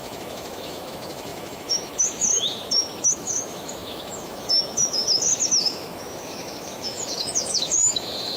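Songbirds singing, short high chirps in several bursts starting about two seconds in, over a faint steady hiss.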